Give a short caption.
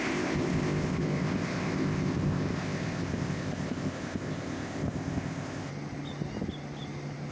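A motor engine running with a steady low hum, under wind noise on the microphone.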